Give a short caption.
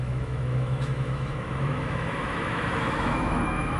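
Road traffic picked up outside a moving car.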